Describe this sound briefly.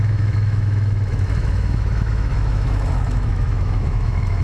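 Moto Guzzi Griso 8V SE's transverse V-twin engine running under way at low speed. The engine note holds steady for stretches and shifts in pitch several times as the throttle and gears change.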